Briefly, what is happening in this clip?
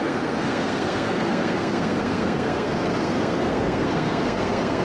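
Ocean surf breaking and washing ashore, a steady rushing.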